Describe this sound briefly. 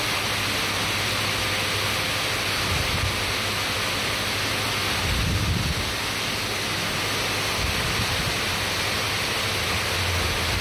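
Steady hiss of rushing water, unchanging throughout.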